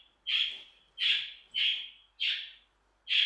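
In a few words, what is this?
spoon scraping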